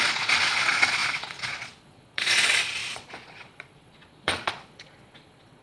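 Small metal charms rattling as a hand stirs them in a plastic box, then a brief burst of clatter as a handful is tossed onto a hard tabletop, followed by a few sharp clicks as they settle.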